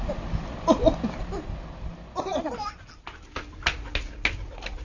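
A few short bits of a voice, including a laugh, then from about three seconds in a run of quick, uneven clicks or taps.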